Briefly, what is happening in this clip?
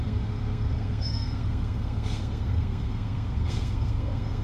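A forklift and a small Isuzu flatbed truck running their engines at close range, a steady drone with a low rumble. There are a few short, sharp knocks through it.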